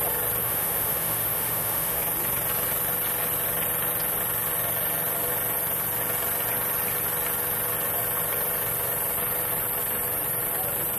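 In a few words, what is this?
engine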